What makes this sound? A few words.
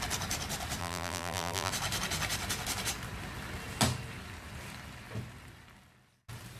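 telephone tones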